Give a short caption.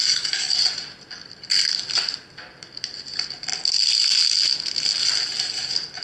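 Dried, coloured soap curls crushed in a hand, crunching and crumbling.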